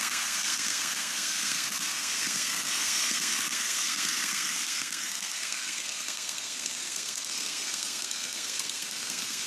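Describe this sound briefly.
TOMIX N-gauge model trains running on curved superelevated track.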